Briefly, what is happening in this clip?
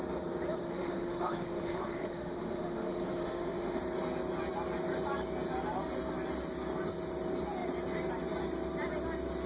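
Crown Supercoach Series 2 bus engine running steadily under way, heard from inside the passenger cabin.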